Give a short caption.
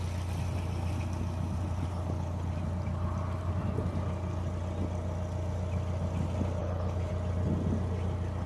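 Narrowboat's diesel engine running steadily while cruising along the canal, a constant low drone.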